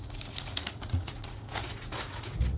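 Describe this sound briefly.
Paper sheet crinkling and rustling in quick crackles as it is handled and lifted off the cigars in a cedar book humidor.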